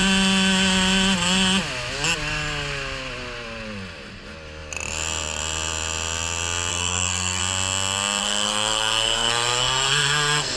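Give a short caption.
Racing kart engine at full throttle, its note climbing steadily along the straights and dropping away when the driver lifts for corners.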